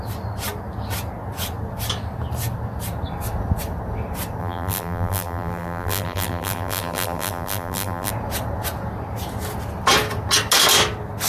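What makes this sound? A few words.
paintbrush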